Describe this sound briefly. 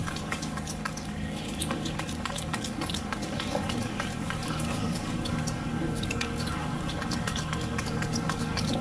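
Capuchin monkey chewing bratwurst, lips smacking: a steady run of small wet clicks and smacks.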